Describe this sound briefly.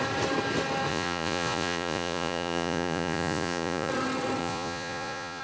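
ALCO DL 537 diesel locomotives running under power: a loud diesel engine sound with a steady whine of several tones on top.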